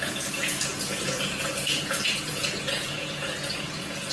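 Bathroom tap running steadily into a sink as a Gillette Mach 3 razor is rinsed under it, with a few faint clicks about two seconds in.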